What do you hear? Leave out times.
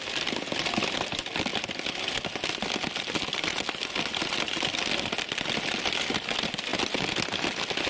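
Heavy downpour pelting down: a dense, steady crackle of drops striking hard surfaces close by.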